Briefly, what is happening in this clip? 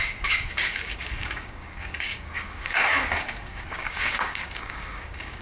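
Metal putty knife scraping and tapping against a gypsum plaster panel in short, irregular strokes.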